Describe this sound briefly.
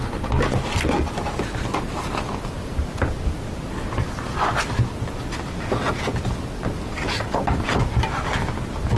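Pages of a photobook being leafed through and handled: irregular soft paper rustles and light taps.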